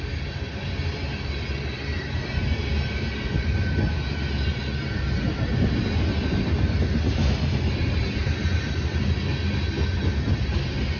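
Freight train of covered hopper cars rolling past close by: a steady, loud rumble of steel wheels on the rails.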